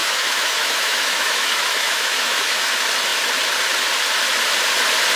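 Small forest stream splashing down a rocky cascade: a steady, even rush of water at constant level.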